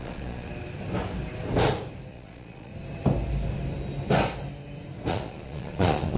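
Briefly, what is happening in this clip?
Ride inside an ET2M electric multiple-unit train as it pulls away.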